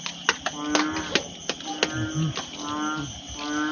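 Spoons clinking and scraping on plates during a meal, a quick scatter of sharp clicks, while short low-pitched calls, each about half a second long, sound again and again over them.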